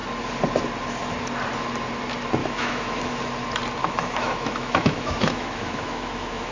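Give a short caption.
A steady mechanical hum fills the truck's cab, with a few light clicks and taps from handling the tablet oscilloscope and its probe leads.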